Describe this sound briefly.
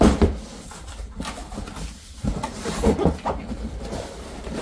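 A large cardboard box being handled and opened.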